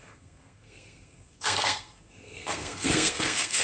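Handling noise from hands at a plastic-covered work table: a brief rustle about one and a half seconds in, then a run of quick rustles and light clicks near the end.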